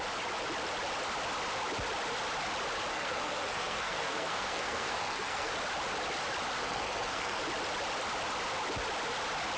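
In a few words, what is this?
water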